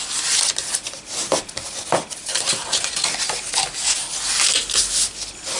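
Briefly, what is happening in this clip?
Cardstock being handled and folded along its score lines while the creases are burnished with a hand tool. It sounds as irregular short scrapes and rubs, with sharp crackles and taps of the stiff card against the mat.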